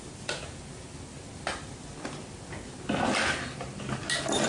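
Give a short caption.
Small objects clicking and scraping against a stainless steel basin: a few single clicks.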